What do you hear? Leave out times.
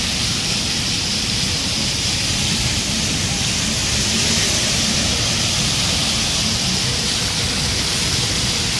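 Steady rushing hiss of water jets and fountain spray falling onto a pool, with no change in level.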